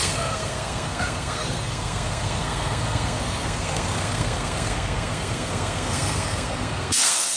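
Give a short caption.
Freightliner semi truck's diesel engine running steadily as the truck is pulled forward on its chained drive tires.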